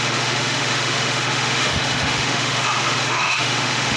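Steady low background hum of kitchen room noise, with a few faint soft knocks about halfway through and two small, brief sounds near the end.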